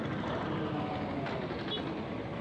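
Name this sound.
street traffic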